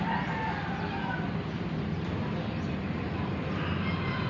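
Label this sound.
rooster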